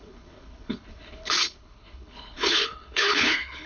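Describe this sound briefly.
Metal cooking pots and a kettle clinking and clanking as they are picked up and set down: a string of separate knocks.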